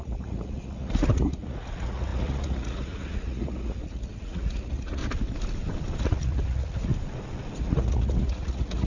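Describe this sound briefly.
Wind rushing over the mountain bike's onboard camera microphone as the bike descends, with tyres rolling over gravel and dirt. Frequent short knocks and rattles come from the bike hitting bumps.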